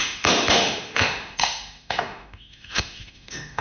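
A small plastic clay tub being tapped and clicked open by hand: five sharp taps in the first two seconds, each trailing off briefly, then softer scattered clicks as the clay is taken out.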